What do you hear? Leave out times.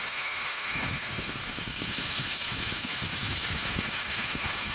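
Toy RC car's small electric motor and gears running flat out, a steady high-pitched whine as it spins donuts. It starts suddenly and cuts off suddenly.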